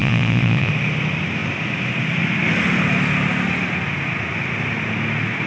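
Steady low diesel engine hum from heavy vehicles, under a continuous hiss of road traffic.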